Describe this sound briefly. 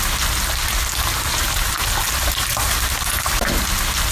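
Bacon strips frying in their fat on a griddle: a steady sizzle with frequent sharp crackles and pops of spitting grease.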